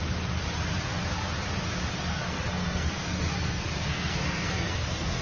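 Steady rushing noise with a fluttering low rumble underneath and no distinct events.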